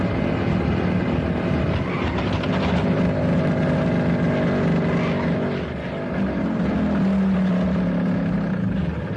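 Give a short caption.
Motorcycle engine running and revving, its pitch rising and falling as the bike rides past.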